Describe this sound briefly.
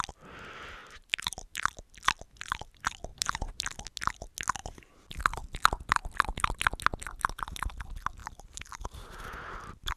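Wet mouth sounds made with hands cupped around the lips right against the microphone: runs of rapid clicks and smacks, broken by short pauses.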